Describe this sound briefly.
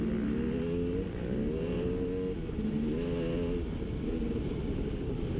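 Dirt bike engine being ridden on a rough trail, its pitch rising and falling again and again as the throttle is opened and closed.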